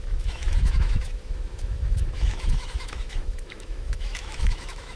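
Gusty wind rumbling on the microphone over open water, with a few light knocks and clicks of handling. A faint steady hum runs underneath and stops shortly before the end.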